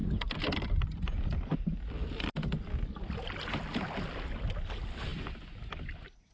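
Wind on the microphone and water against a kayak hull, with scattered clicks and knocks as a fishing rod and reel are handled and cast. The sound drops away abruptly near the end.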